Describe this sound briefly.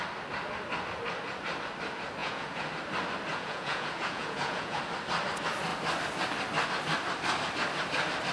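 Ol49 two-cylinder steam locomotive working a train, with rhythmic exhaust chuffs over a steady steam hiss. The chuffs grow louder as the engine approaches.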